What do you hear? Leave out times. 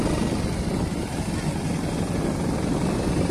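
Wind rushing over the microphone and a cloth flag flapping rapidly in the airstream of a moving motorbike, with the engine running underneath.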